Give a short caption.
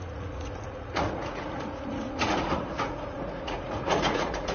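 SANY hydraulic excavator working: its engine hums steadily under load while short, irregular clanks and knocks come from the digging arm and bucket.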